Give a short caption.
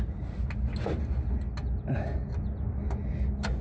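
Scattered metallic clicks and clinks of a wrench working as the bolts of a new mechanical fuel pump on a Pontiac 350 engine are tightened down, over a faint low hum.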